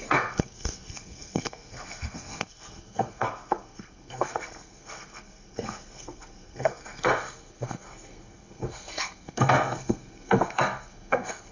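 Hands kneading soft wheat-flour chapati dough in a plate: irregular soft taps and knocks of fingers and dough against the plate, with a few louder brief scrapes and squishes near the end.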